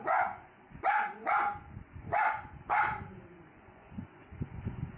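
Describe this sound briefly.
Small Pomeranian puppy yapping: about eight short, high barks, mostly in quick pairs.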